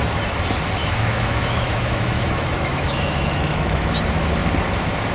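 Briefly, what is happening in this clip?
Steady low engine rumble and traffic noise.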